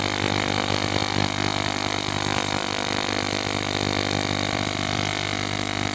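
VLOXO CD-2800 ultrasonic cleaner running a cleaning cycle, giving a steady electrical buzz with a low hum.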